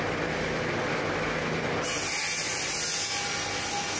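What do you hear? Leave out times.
Woodworking shaping machine running with a steady motor hum while it cuts a curved wooden chair part.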